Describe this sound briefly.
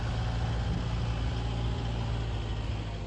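Kubota tractor's diesel engine running steadily.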